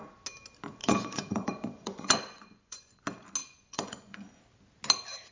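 Metal knife clinking and scraping against a tin can in a ceramic bowl: a rapid, uneven series of sharp clinks, each with a short metallic ring.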